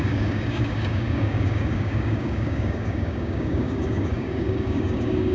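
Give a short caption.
Passenger coaches of a railtour rolling slowly past on the rails.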